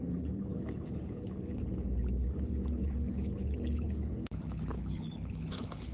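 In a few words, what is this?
boat engine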